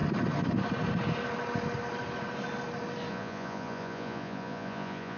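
Steady hum of an idling vehicle engine. Irregular low thumps and rumbling fill the first second or so.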